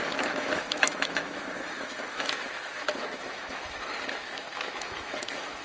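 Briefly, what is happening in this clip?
Mountain bike rolling over a gravelly, sandy canyon track: tyres crunching with a continuous rattle and many small clicks and knocks from the bike.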